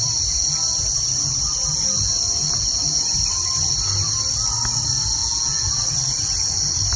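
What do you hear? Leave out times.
Steady high-pitched chorus of chirring insects.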